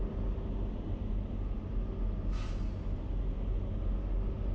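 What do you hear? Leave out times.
Semi-truck traffic: a steady low rumble of big-rig engines and road noise.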